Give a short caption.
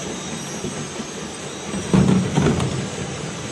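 Automatic bucket weigh-filling and capping line running.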